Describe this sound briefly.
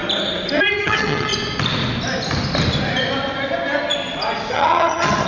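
Game sounds of indoor basketball in a gym hall: a basketball bouncing on the hardwood floor, sneakers squeaking and players' voices calling out.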